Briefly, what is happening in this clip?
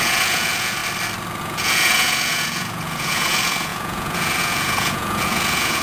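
Wood lathe spinning a large wooden pedestal blank while a hand-held turning tool cuts it in a run of short passes with brief breaks.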